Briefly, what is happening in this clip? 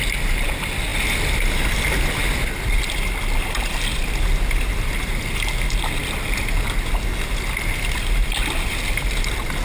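Kayak paddling: water lapping and splashing against the hull and the paddle blade as it dips, a steady wash of water noise with small scattered splashes and ticks.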